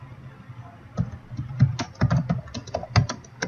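Typing on a computer keyboard: irregular keystroke clicks, only a few in the first second, then a quick run of keys from about a second in.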